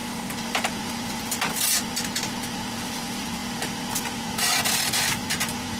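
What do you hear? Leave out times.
A cat meowing, a run of several short calls that bend up and down in pitch late on. Earlier come a few brief rasping or rustling noises.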